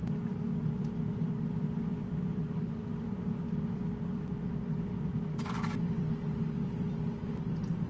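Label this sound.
hum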